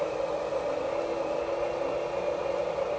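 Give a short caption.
The electric motors of a Huina 1593 RC excavator whine steadily as its arm and bucket work, with gravel scraping and clattering.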